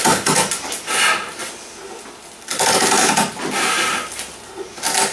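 Heavy-duty shears cutting through a thin eighth-inch plywood panel: short runs of crunchy snips with pauses between, about a second in, around three and four seconds in, and again near the end.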